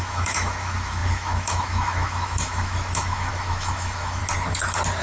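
Irregular clicks of a computer mouse, about eight of them, with three in quick succession near the end, over a low steady electrical hum.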